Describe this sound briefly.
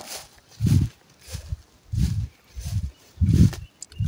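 Footsteps swishing through tall grass at a walking pace, a short low thud with each step.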